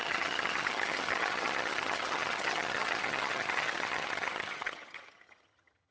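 A crowd applauding: dense clapping that fades away about four and a half seconds in.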